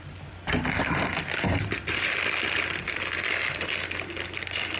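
Crinkling of a small plastic packet being handled and pulled open by hand, with a few sharper crackles about a half and one and a half seconds in and near the end.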